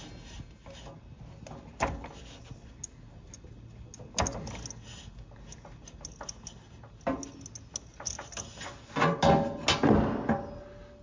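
Scattered clicks and knocks of hands working inside an espresso machine's housing, pulling the wire connectors off the vibratory pump. The loudest cluster of knocks comes near the end.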